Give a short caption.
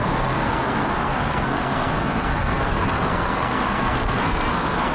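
City road traffic.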